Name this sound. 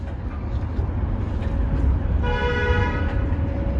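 horn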